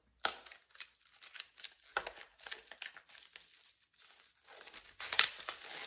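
Plastic shrink wrap being torn and peeled off a paperback book: irregular crackling and crinkling, loudest about five seconds in.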